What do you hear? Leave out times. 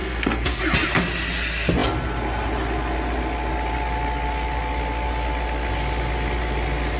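Automated vacuum blood collection tube assembly machinery running with a steady hum, with irregular mechanical clicks and clacks as parts and tube trays move.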